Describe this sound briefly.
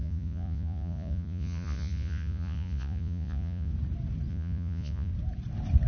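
Outdoor ambience: a steady low rumble with a few faint sharp clicks and several soft, short calls.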